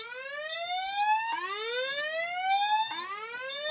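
Evacuation amplifier's built-in tone generator sounding a whoop alarm tone through its speaker: rising sweeps, a new one starting about every second and a half. This is the attention tone that sounds once the alarm is activated, before the voice message cuts in. A faint high beep repeats about once a second underneath.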